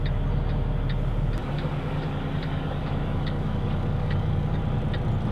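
Diesel engine of a Kenworth T680 semi truck running steadily, heard from inside the cab, with its note shifting about one and a half seconds in. A regular light ticking runs alongside it, about two ticks a second.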